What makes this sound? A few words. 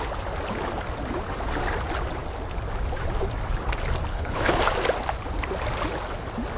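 water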